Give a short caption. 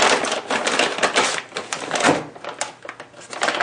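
Clear plastic bag crinkling and rustling in bursts as a new wiring harness is unwrapped and pulled out of it.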